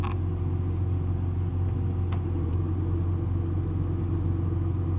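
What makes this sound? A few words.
tractor engine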